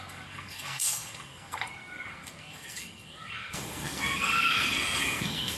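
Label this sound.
boti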